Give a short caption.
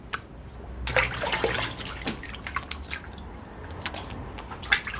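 Hands washing in a plastic bucket of water: irregular bursts of splashing, sloshing and dripping as the hands are dipped, rubbed together and lifted out.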